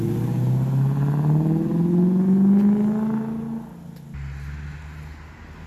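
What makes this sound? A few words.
car exhaust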